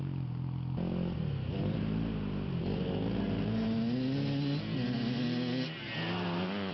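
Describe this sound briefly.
Dirt bike engines revving, their pitch climbing and dropping over and over, over a steady low drone.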